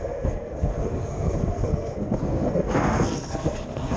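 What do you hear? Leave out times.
Skateboard wheels rolling over concrete, a continuous gritty rumble with wind buffeting the microphone.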